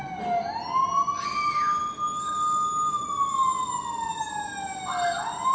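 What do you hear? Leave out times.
Emergency-vehicle siren wailing: each cycle climbs quickly, holds briefly.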